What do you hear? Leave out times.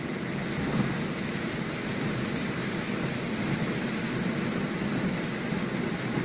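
Heavy rain beating on a car's windscreen and roof, heard inside the cabin, over the steady low rumble of tyres on a wet road.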